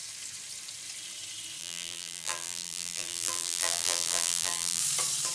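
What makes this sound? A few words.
frying oil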